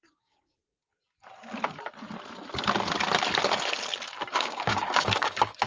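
Water and a catch of small fish and crabs poured into a plastic bucket, starting about one and a half seconds in: a loud gush and splash of water, followed by quick, irregular splashes as the catch settles in the water.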